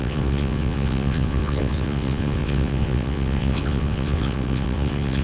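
A person drinking from a plastic bottle of juice: faint swallows and small clicks over a steady low hum.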